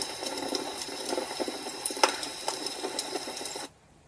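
Wood fire crackling faintly: a steady hiss with scattered small pops, one sharper crack about halfway through. It cuts off suddenly just before the end.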